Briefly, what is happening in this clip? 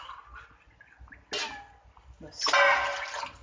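Water poured into a metal cooking pot of spiced masala and oil in several short, splashing pours.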